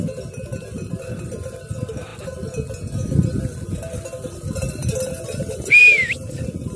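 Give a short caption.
A flock of sheep on the move, their neck bells clanking continually over a low rumble of movement.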